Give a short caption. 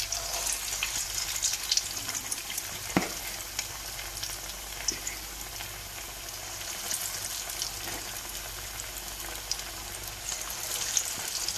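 Gram-flour-battered cod pieces deep-frying in hot oil: a steady high sizzle with scattered crackles and pops.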